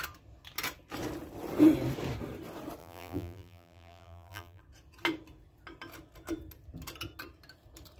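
Metal clicks and scraping as a new front brake pad for a 2007 Ford Expedition is forced into the stiff retaining tabs of the caliper bracket. There are two sharp clicks, then a metal-on-metal scrape that is loudest about one and a half seconds in, then scattered lighter clicks.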